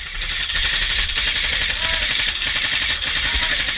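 Airsoft gun firing a long full-auto burst: a fast, even rattle that starts about half a second in and lasts about three and a half seconds.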